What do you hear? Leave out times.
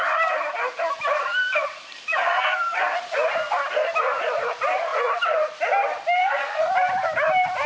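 A pack of rabbit-hunting dogs baying and yipping, many voices overlapping without a break.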